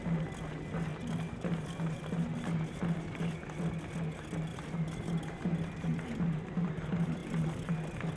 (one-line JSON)
{"title": "kottbusser damm, schönleinstr. - berlin marathon 2011, steps", "date": "2011-09-25 10:30:00", "description": "runners on kottbuser damm, berlin", "latitude": "52.49", "longitude": "13.42", "altitude": "40", "timezone": "Europe/Berlin"}